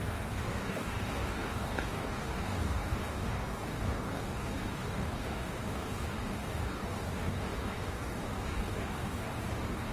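Spring water at the source of the river Dyje trickling steadily over mud and stones in a shallow flow.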